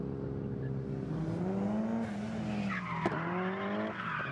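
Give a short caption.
Mitsubishi Lancer Evolution IX's turbocharged four-cylinder engine revving up and down over and over as it drifts, with the tyres squealing and skidding.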